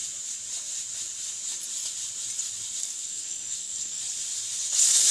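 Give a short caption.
Steady hiss of a wood fire burning under an aluminium pressure cooker.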